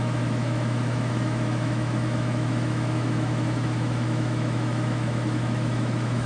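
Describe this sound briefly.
ProTemp Sun-Stream PT-70-SS radiant kerosene heater switched on for its first start: a click.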